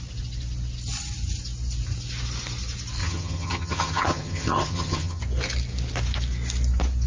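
Outdoor ambience with a steady low hum and faint short chirps of mountain birds. About four seconds in, a few sharp knocks start and come irregularly to the end.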